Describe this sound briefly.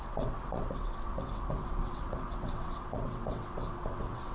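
Whiteboard marker writing on a whiteboard: a faint, uneven run of short strokes and taps of the tip as words are written.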